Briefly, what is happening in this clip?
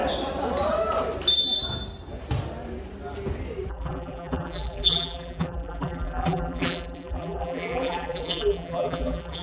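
A basketball dribbled on a painted concrete court, a series of sharp bounces with uneven spacing, echoing under a metal roof, over the chatter of onlookers.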